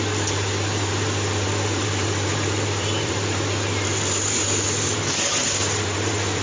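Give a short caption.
Industrial sewing machine's motor humming steadily while a zipper is sewn onto white fabric.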